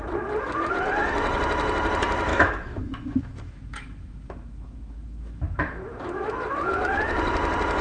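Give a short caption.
Janome sewing machine stitching a seam in two runs.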